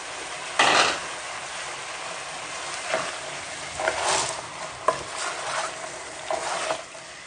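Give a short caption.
Chicken sizzling steadily in a pot with garlic, onion and tomato.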